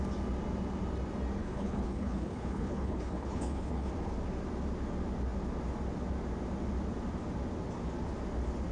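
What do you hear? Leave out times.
Steady low hum of room background noise, like a fan or air conditioner.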